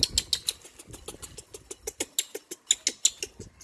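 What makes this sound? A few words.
monkey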